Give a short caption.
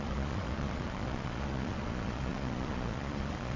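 Heavy diesel machinery running steadily with a low rumble.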